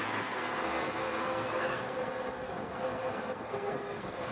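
Steady rumble of heavy lorry traffic, with diesel truck engines running in the stalled queue.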